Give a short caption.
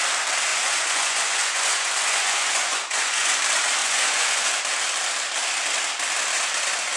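A long string of firecrackers going off in one continuous, dense crackle, with no break.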